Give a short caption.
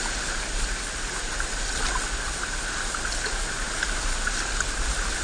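Kayak paddles dipping and pulling through calm sea water, faint splashes and drips under a steady hiss.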